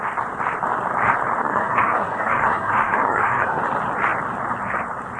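Audience applauding, heard through a muffled, narrow-sounding cassette recording. The clapping holds steady and fades out near the end.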